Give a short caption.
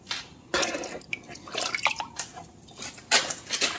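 Water poured from a small rubber bucket into a rubber tub in short pours, splashes and drips, with a few light knocks of the containers. It is faint.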